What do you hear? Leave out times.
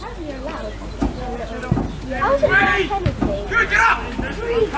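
Players shouting to one another across an outdoor football pitch, the voices carrying from a distance, with an occasional knock of a ball being kicked.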